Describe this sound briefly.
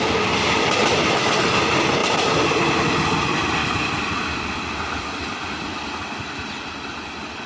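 Alsthom AD24C diesel-electric locomotive hauling a passenger train past, its diesel engine drone growing louder as it approaches.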